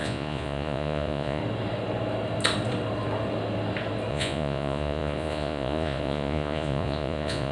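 Wet, squishy mouth sounds of someone sucking and biting the pulp of a ripe mango, with a few short sharp clicks, over a steady low hum.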